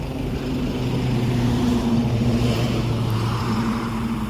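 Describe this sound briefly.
Street traffic.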